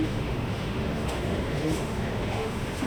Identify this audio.
Soundscapes > Urban
Ambience Mexico City Indios verdes paradero night
Ambience in Mexico City at Indios verdes subway station 11 pm.
Ambience, Anuncio, CDMX, df, indios, Metro, Mexico, Mexico-City, night, noche, paradero, Perifoneo, verdes